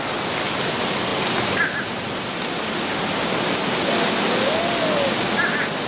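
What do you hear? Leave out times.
Outdoor nature ambience: a steady rushing noise like running water.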